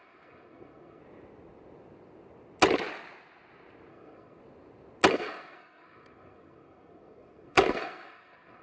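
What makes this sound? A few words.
revolver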